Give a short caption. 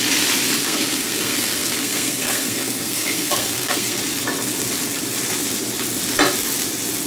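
A chicken breast searing in oil in a stainless steel pan, sizzling steadily, with a few sharp clicks.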